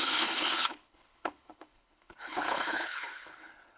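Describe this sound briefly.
Cordless drill backing out the screws of a hot tub's equipment access door, running in five short bursts.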